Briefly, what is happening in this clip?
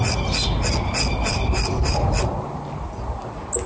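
Rubbing and rasping of horse hair as the mane is worked through by hand during a trim, over a steady background of rapid, even insect chirping.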